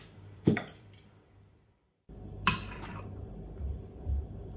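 Ceramic tableware clinking on a table: a few light knocks in the first second or so, then one sharper clink with a short ring about two and a half seconds in.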